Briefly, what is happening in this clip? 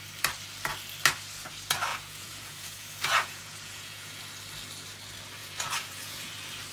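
A spatula scraping and knocking against a frying pan as chicken, onion and flour are stirred into a paste, with irregular sharp strokes over a steady low sizzle of frying.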